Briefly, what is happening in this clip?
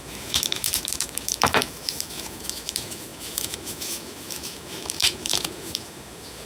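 Plastic Marvel Legends action figure being handled, with scattered clicks, creaks and scrapes as a stiff, fused neck joint is worked loose.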